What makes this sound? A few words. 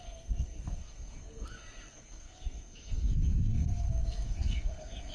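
birds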